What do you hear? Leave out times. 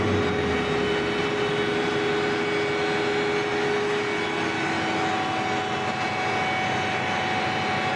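Greaves Cotton 500 kVA 12-cylinder diesel generator engine running steadily at 1500 rpm during a load test: a loud, even drone with several steady whining tones over it.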